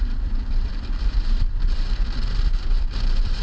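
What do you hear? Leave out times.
Wind rushing and buffeting over a camera mounted on the trunk of a moving car, with tyre and road noise beneath.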